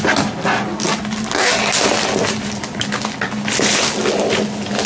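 Clear plastic shrink-wrap crinkling and crackling in short, uneven bursts as it is peeled off a vinyl LP's cardboard sleeve, the loudest crackle about one and a half seconds in.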